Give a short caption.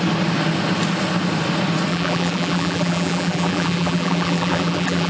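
Food sizzling as it cooks, with scattered light clicks and clinks of metal utensils over a steady low hum.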